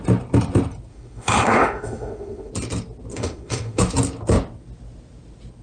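Small clicks and louder plastic clacks and knocks as the Sonoff 4CH Pro relay's plastic case is unscrewed with a screwdriver, pulled apart and its pieces and the screwdriver set down on the table. A quick run of light clicks comes first, with the loudest knocks about one and a half seconds in and around four to four and a half seconds in.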